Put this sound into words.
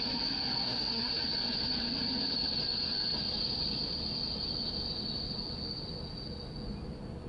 Sound effects > Vehicles
Train squeal
Train screeching past. Screeeee!
transportation, train, vehicle, engine, noise